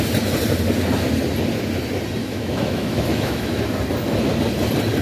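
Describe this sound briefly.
Freight cars rolling past: a steady rumble of steel wheels on the rails, with a repeated clickety-clack as the wheels cross rail joints.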